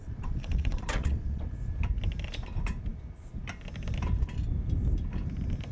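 Aircraft tripod jack being pumped by hand under the nose gear, its handle and mechanism clicking and clanking in clusters about every second and a half with each stroke, over a steady low rumble.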